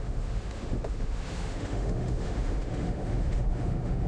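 Steady low rumble of engine and road noise inside the cabin of a Subaru Impreza Sport while it drives.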